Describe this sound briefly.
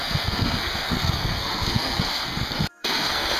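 Small waves washing onto a sandy beach and around rocks, a steady rushing wash, with wind buffeting the microphone in irregular low gusts.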